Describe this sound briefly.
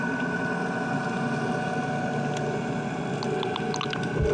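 Diver propulsion scooter's electric motor running underwater, a steady hum with a thin whine over the rush of water.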